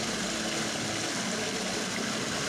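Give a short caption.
Water from a ring of fountain jets splashing steadily into the basin of a decorative fountain.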